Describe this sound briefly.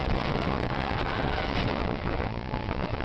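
Expedition Everest's steel roller coaster train rumbling along its track at speed, with heavy wind buffeting the microphone.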